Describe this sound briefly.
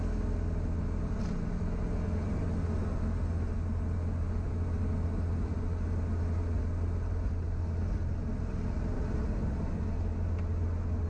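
The DA40's 180 hp Lycoming IO-360 four-cylinder engine and propeller at full takeoff power: a loud, steady drone with a strong low hum through the takeoff roll and into the initial climb.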